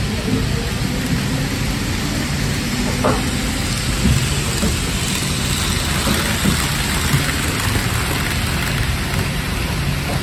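N-scale model trains running on the layout track: a steady rolling hiss and rumble of small wheels and motors, with a sharp click about three seconds in.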